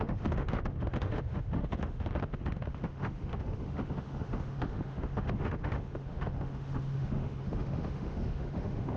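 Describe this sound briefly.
Small motorboat running at speed: a steady engine hum under wind buffeting the microphone and spray slapping against the hull.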